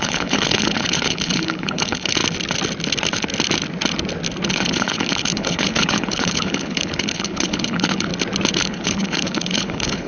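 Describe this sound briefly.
Close, onboard sound of a mountain bike being ridden fast over rough dirt singletrack: a steady rush of wind noise on the microphone with constant rattling and knocking from the bike over roots and bumps.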